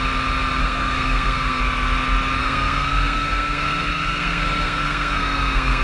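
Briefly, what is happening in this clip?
Rotax engine and pusher propeller of a powered parachute running in flight, heard loud from the seat. The engine's pitch wavers gently up and down and eases lower overall as the aircraft descends toward a field.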